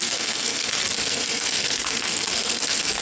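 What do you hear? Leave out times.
Rice frying in a wok over a gas burner: a steady sizzle, with a metal ladle scraping and knocking against the wok as the rice is tossed and stirred.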